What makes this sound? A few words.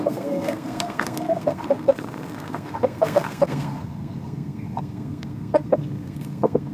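chicken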